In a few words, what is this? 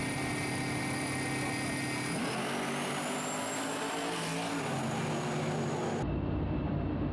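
race car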